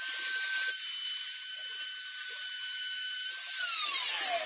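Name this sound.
CNC router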